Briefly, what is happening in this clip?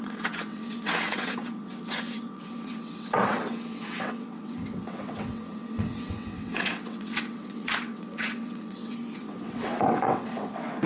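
Hands handling small hard items and clear plastic packaging: a scatter of sharp clicks and taps.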